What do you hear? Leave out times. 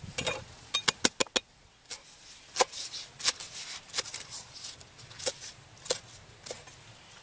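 Large kitchen knife cutting vegetables on a thick round wooden chopping block.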